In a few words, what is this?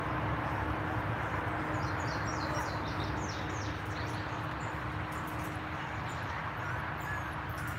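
birds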